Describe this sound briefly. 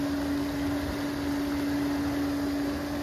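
Liebherr PR 746 crawler dozer working.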